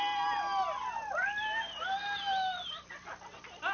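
Several voices howling together in long, high, overlapping calls that glide down and back up. They pause near the end of the third second and start up again just before the end.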